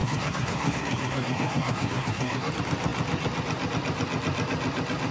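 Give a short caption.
Metal lathe running steadily, turning an excavator starter armature while its commutator is cleaned up. The hum pulses fast and evenly.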